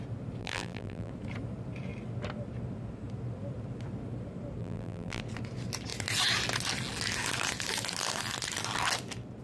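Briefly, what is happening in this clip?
Iomega Zip 100 disk cartridge's plastic shell clicking and snapping as it is pried apart with a screwdriver, in scattered sharp cracks.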